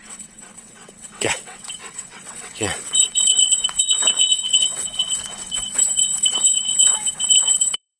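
Dogs playing, with two short dog vocalisations about one and a half and three seconds in. A faint high ringing comes and goes from about three seconds on.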